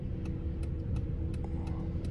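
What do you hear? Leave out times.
A car engine idling, heard from inside the cabin as a steady low hum.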